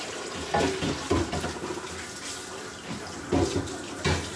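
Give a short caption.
Pasta water boiling in a covered pot beside a pan of simmering mussels: a steady bubbling hiss with scattered sharp clicks and pops.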